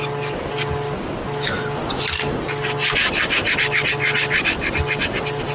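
Hand rubbing paint back and forth over textured mixed-media paper: a couple of scrapes about one and a half seconds in, then a quick run of faint scratchy strokes, about five a second.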